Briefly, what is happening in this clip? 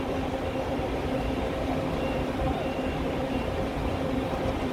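Diesel engine of a Marcopolo Paradiso G7 1800 DD double-decker coach on a Mercedes-Benz O-500RSD chassis, running steadily with a low rumble as the coach pulls slowly away.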